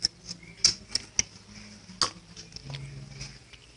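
Sounds of eating and handling green apricots: a handful of sharp, crisp clicks and crunches, the loudest about a second in and another a little after two seconds, from biting the hard unripe fruit and reaching into a plastic basket.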